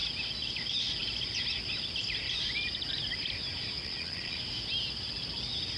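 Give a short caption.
Steady high-pitched insect drone under scattered bird calls.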